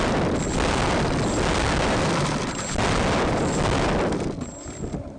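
RC Wot 4 model aircraft engine running loud and distorted through the on-board camera's microphone, then cut about four and a half seconds in, the sound falling away as it winds down.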